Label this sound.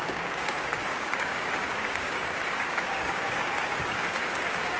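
applause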